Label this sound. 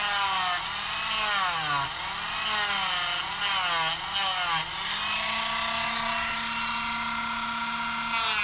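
rotary tool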